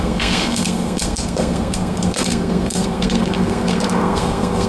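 A blade being drawn through risen bread dough to score it: soft scraping with several light, sharp clicks between about one and three seconds in. A steady low hum runs underneath.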